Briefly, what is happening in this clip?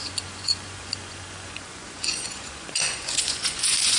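Beaded jewelry being handled.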